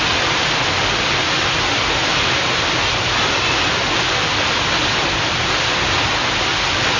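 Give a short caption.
Steady rushing hiss of water churned up in a ferry's wake, with no change in level.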